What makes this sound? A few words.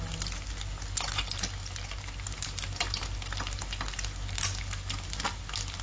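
frying egg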